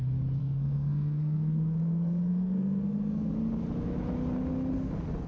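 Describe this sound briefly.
Straight-piped 2006 Ford GT's supercharged V8 accelerating hard in one long pull, the exhaust note rising steadily in pitch with no gear change.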